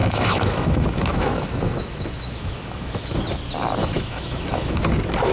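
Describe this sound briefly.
Water sloshing and a few light splashes and knocks against a bass boat's hull as a man reaches over the side into the water.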